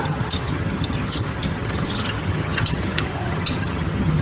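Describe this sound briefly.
A metal thurible is swung to incense the Gospel book.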